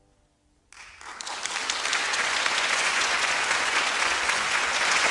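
The last notes of two pianos fade out faintly, and about a second in an audience starts applauding, swelling quickly to steady, full applause.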